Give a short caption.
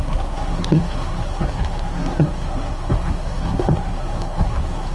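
Windshield wipers sweeping across a rain-wet windshield, heard from inside the car's cabin.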